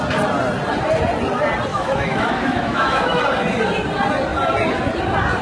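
Indistinct chatter of several voices talking over one another, steady throughout.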